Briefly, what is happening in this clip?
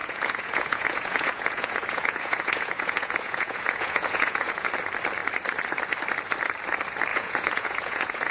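An audience applauding in a long standing ovation: dense, steady clapping from many people that keeps an even level without swelling or dying away.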